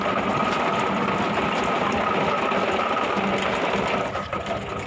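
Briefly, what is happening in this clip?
Plastic toy truck wheels rattling and clattering over brick paving as the loaded truck is pulled along.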